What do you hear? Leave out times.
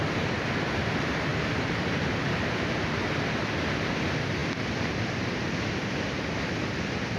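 White water pouring and churning through a concrete channel, a loud, steady rush of falling, foaming water close by.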